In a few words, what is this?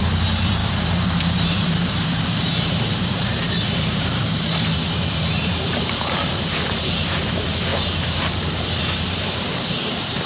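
insects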